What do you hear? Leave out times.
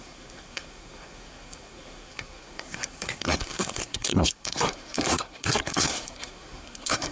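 A small dog grabbing a GoPro camera in her mouth and dragging it across the floor.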